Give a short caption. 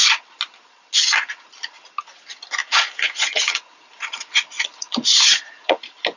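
Sheets of scrapbook paper being handled and folded over a plastic scoreboard: irregular rustles and crinkles.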